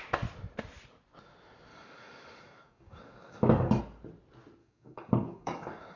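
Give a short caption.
Clunks and knocks of objects being handled in a small room, in three clusters, with a soft hiss between the first two.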